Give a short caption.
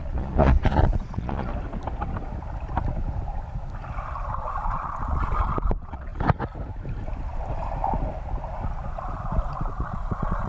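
Muffled underwater noise heard through a camera's waterproof housing while snorkelling: a steady rushing of water with low rumble.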